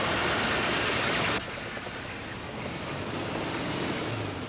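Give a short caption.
Tracked snow vehicle running, its engine and tracks heard loud and close.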